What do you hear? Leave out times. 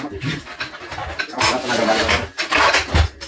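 Hands handling a partly dismantled embroidery machine on a workbench: irregular knocks, bumps and clatter as it is moved and worked on.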